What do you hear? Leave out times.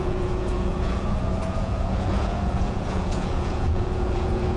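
O'Hare airport people mover, a rubber-tyred automated VAL train, running along its guideway.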